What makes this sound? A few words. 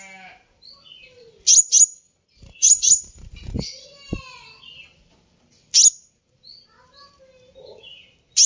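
sunbird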